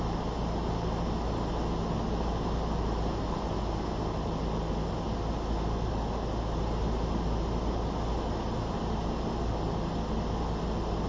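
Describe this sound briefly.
Cessna 172's piston engine and propeller running steadily at reduced power on landing approach.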